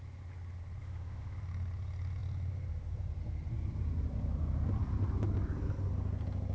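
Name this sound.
engine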